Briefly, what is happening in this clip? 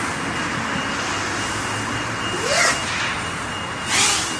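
Steady outdoor background noise with road traffic, cut by several short rising whines from the FPV miniquad's motors on throttle punches.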